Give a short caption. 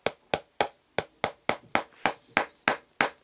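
Shoemaker's hammer tapping a Vibram rubber top lift onto a leather heel stack.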